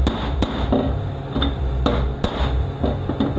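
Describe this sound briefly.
Hammer driving a small steel ball into a hole in a 6L80E transmission pump to block it off.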